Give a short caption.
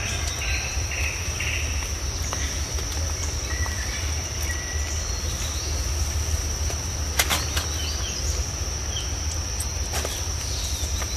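Outdoor ambience: a steady high-pitched insect drone over a low rumble, with several short bursts of rapid chirps and a few sharp clicks.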